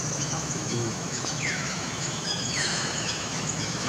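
Forest ambience: a steady high-pitched insect drone, with two short whistled calls sliding downward in pitch about a second apart near the middle.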